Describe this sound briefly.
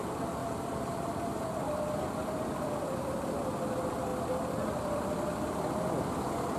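Bus engine idling steadily, with a thin tone that drifts slowly up and down in pitch.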